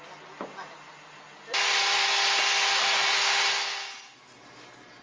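An electric power tool runs for about two seconds. It starts abruptly and winds down as it stops. A light wooden knock comes before it, from the pine slats being handled.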